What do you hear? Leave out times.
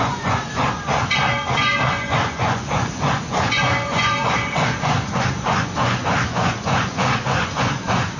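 Tweetsie Railroad's steam locomotive No. 12, a narrow-gauge Baldwin 4-6-0, chuffing as it pulls its train away.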